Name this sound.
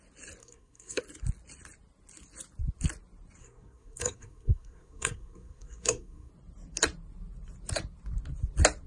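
slime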